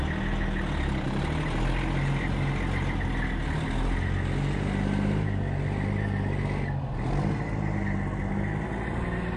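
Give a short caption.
Semi truck's diesel engine running under load as the tractor pulls its tanker trailer forward over packed snow, the engine note shifting up and down several times.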